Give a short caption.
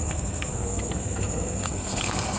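Outdoor ambience: a steady high-pitched insect drone.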